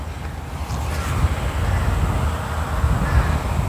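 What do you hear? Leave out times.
Wind rumbling on the microphone.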